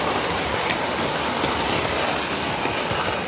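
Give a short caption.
OO gauge model train, a Heljan LMS Beyer Garratt hauling Pullman coaches, rolling past on the track: a steady rumble of wheels and motor with a few light clicks.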